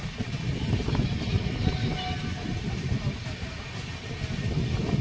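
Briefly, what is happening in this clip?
Train running on the track: a steady low rumble of wheels and carriages.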